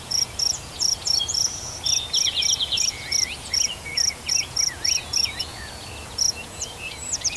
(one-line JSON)
{"date": "2022-06-07 16:15:00", "description": "Sounds of the Hardwood Creek Wildlife Management Area on an overcast summer day", "latitude": "45.23", "longitude": "-92.94", "altitude": "286", "timezone": "America/Chicago"}